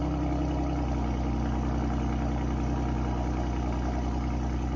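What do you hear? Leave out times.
Ford Raptor's 3.5-litre twin-turbo EcoBoost V6 cold-starting through a Corsa exhaust.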